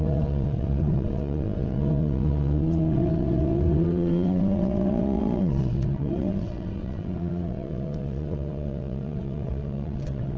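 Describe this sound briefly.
Hyundai Kona N's turbocharged 2.0-litre four-cylinder accelerating hard, from inside the cabin, over tyre noise.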